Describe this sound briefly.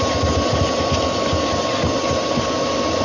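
Carpet extractor running steadily: a vacuum motor's even, high whine over a rushing hiss of suction.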